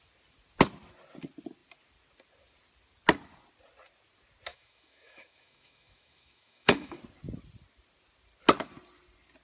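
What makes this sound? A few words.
splitting axe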